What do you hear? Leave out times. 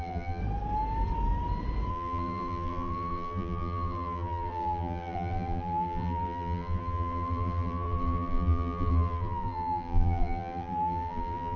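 Ambulance siren wailing: a slow rise in pitch.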